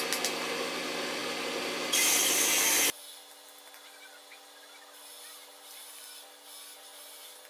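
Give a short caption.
Small hammer driving nails into thin wooden strips, with stretches of noisy hand-tool work on the wood.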